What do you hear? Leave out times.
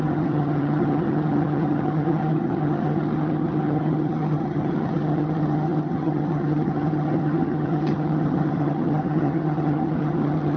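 Steady in-flight cabin drone of a Boeing 737-700: its CFM56-7B turbofan engines and the airflow past the fuselage, heard from a seat over the wing, a constant roar with a low hum of several steady tones.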